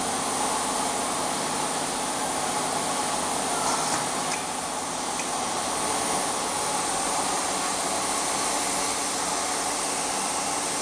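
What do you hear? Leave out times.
Steady mechanical running noise, a continuous hiss with a low hum, from machinery in a workshop where a semi-automatic labeling machine is at work.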